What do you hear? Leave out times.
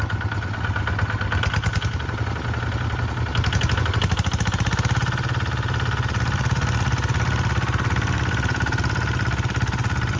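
Two-wheel walking tractors' single-cylinder diesel engines running steadily with a pulsing beat, the front one working under load as it tows the other by a rope.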